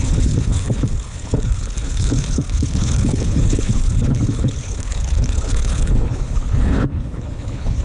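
Wind rumbling on the microphone, with scattered short knocks and taps from handling the rod and camera.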